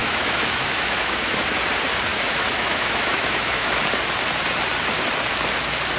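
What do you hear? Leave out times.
Steady rain falling on an umbrella canopy.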